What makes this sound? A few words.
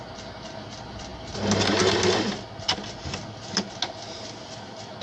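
sewing machine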